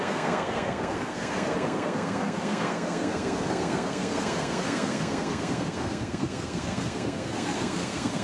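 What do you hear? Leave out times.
Formation of RAF Hawk T1 jets with Adour turbofan engines flying past.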